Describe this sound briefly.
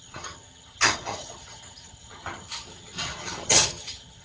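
A handful of light knocks and clicks from handling and working at the steel main door of a 1951 Vendo 39 Coke machine.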